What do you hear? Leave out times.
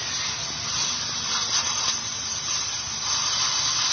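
Oxy-fuel cutting torch hissing steadily as its flame cuts through rusted steel of a van chassis.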